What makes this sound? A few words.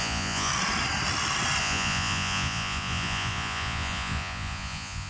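tractor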